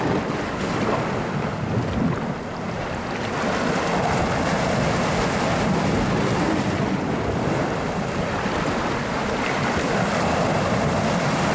tondatei.de: cala llombards
wellen, meer, bucht, brandung